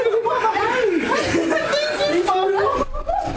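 A small group of people talking over one another and chuckling and laughing.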